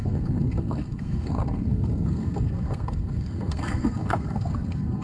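Steady low rumble of water washing along a small boat's hull, mixed with wind on the microphone. A few faint clicks come about four seconds in.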